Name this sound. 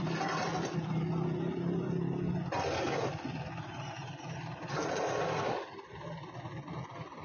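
vehicle engine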